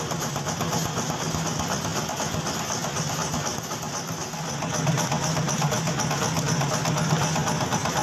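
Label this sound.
screw machine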